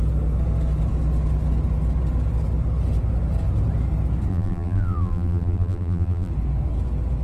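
Steady low engine and road drone inside a car's cabin while cruising at highway speed.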